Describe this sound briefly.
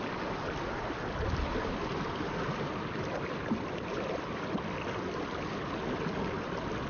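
A small mountain river flowing, a steady rush of water.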